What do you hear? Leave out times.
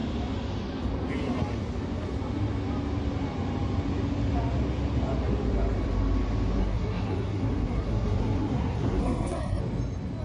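Steady low hum of an articulated electric trolleybus standing nearby in street traffic.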